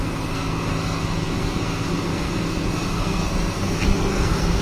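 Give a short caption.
Motorboat running under way: a steady engine drone over water rushing and spraying along the hull, with wind buffeting the microphone.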